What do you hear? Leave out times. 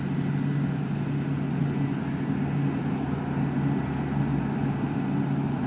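New Holland CX8.70 combine harvester running steadily under load while cutting barley: a constant engine drone mixed with threshing noise.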